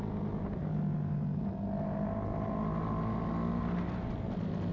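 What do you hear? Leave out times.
Honda CBR250RR motorcycle engine running at road speed, its note rising and falling as the throttle opens and closes, with wind on the microphone.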